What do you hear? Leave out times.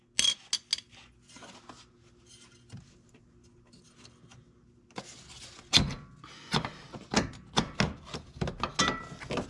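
Ratchet wrench clicking and metal clanking as the bolts of a Porsche 996 front control arm are worked loose and the arm is handled free.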